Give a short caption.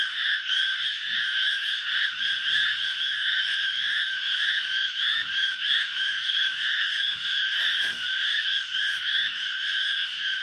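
Dense night chorus of frogs calling, a continuous trilling at two pitches, with faint repeated crunching underneath as a giant panda chews bamboo.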